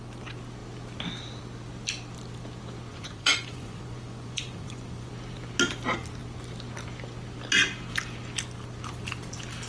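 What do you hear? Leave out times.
Close-miked chewing of scrambled eggs and sausage, broken by about a dozen scattered sharp clicks and smacks.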